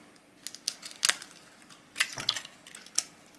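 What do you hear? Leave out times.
Kitchen prep sounds: scattered knocks and taps, among them eggs cracked on a bowl.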